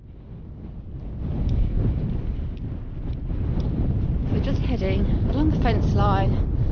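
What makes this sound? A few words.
wind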